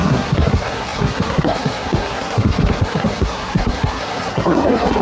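Heavy rain pouring down onto water and a straw nest: a steady hiss of rainfall with many separate, sharp drop hits.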